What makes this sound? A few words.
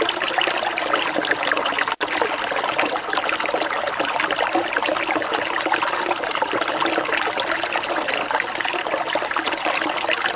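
running water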